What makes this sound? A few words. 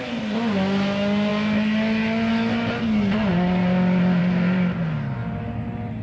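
car engine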